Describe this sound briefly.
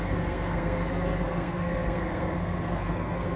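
Cabin noise of an MTR C-train metro car on the move.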